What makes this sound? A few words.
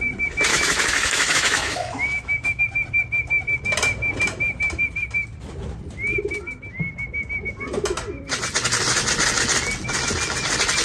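pigeon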